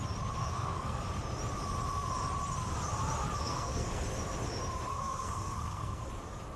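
A loud, wavering high-pitched wail, several pitches sliding up and down and overlapping, over a steady low rumble; it swells toward the middle and eases off near the end.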